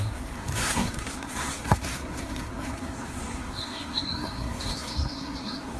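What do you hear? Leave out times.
Plastic bubble wrap rustling and crinkling as it is handled and tucked over a compost bed.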